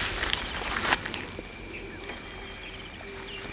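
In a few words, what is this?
outdoor ambience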